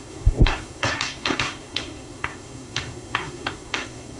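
Chalk writing on a chalkboard: an irregular run of short taps and scratches, about four a second, with a dull thump about half a second in.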